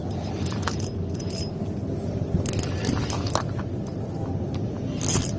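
Ryobi Smurf spinning reel being cranked to reel in a hooked fish, its gears whirring steadily with scattered light ticks.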